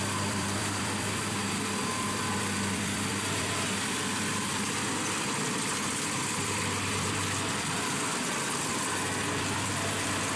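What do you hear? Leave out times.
Kubota DC-70 rice combine harvester running steadily as it cuts and threshes rice.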